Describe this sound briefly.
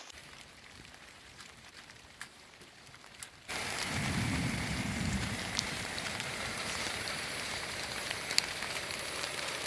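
Rain falling on a tent's plastic sheeting.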